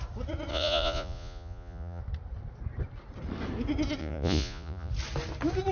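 Young goats bleating: a call about half a second in, a lower one about three and a half seconds in, and a longer, steady one near the end. A loud thud about four seconds in as a rubber tire is dropped onto the stack of tires.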